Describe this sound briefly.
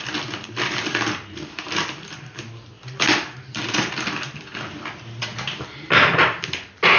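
A tarot deck being shuffled by hand: irregular bursts of cards rustling and clacking together.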